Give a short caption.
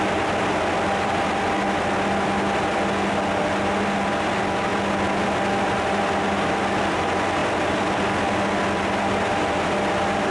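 A ship's travelling gantry crane driven by electric motors through gearboxes and a rack, running as a steady mechanical hum with several whining tones over a noisy bed.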